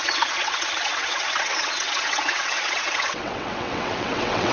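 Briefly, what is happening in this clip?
Shallow stream running over stones, a steady rush of water.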